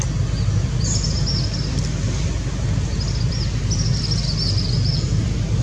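A steady low rumble runs throughout. Over it come quick runs of high chirps, about half a second in and again from about two and a half to four and a half seconds in.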